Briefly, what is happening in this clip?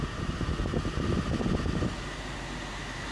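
Car air-conditioning blower rushing air steadily in the cabin.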